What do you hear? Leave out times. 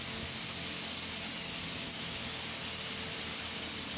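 Steady drill-floor machinery noise on an offshore drilling platform.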